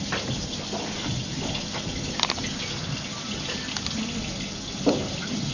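Steady room hiss with a few soft clicks and knocks from a calligraphy brush and tools being handled on a table. The sharpest click comes midway and a duller knock about a second before the end.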